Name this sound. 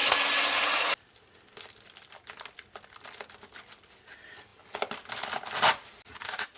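cordless drill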